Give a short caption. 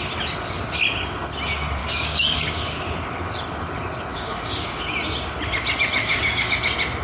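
Songbirds chirping and calling on and off.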